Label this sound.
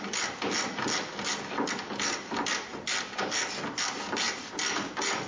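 ratchet wrench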